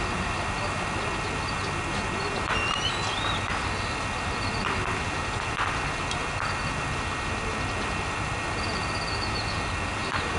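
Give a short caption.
Outdoor ambience.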